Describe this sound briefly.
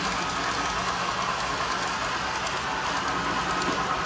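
N-scale model passenger train running steadily along Kato Unitrack, the cars' wheels making a steady rolling sound on the rails.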